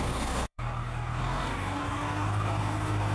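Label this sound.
truck engine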